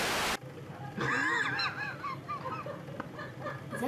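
A brief burst of TV static hiss, cutting off about half a second in, followed by a series of short honking calls, each rising and falling in pitch.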